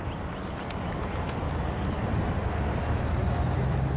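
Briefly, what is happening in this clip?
Strong storm wind buffeting the microphone.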